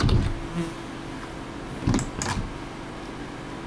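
A few keystrokes on a computer keyboard: a soft knock just after the start and sharp clicks about two seconds in, over a faint steady hum.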